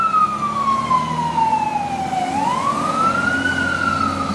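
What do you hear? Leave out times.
Fire engine sirens responding.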